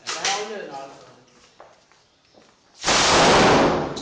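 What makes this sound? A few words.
rifle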